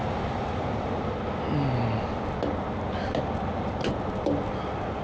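Four sharp knocks of a wooden tire-check stick tapping the semi truck's drive tires and running gear, a rough check of tire inflation, over the steady hum of the truck's diesel engine idling to warm up.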